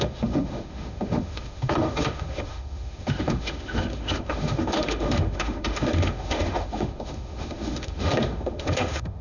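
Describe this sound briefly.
Irregular clicks, knocks and rattles of hands working inside a car door cavity, freeing the door lock unit and its cables, over a steady low hum.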